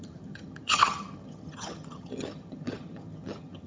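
A tortilla chip dipped in guacamole is bitten with one loud crunch about a second in, then chewed with several softer crunches.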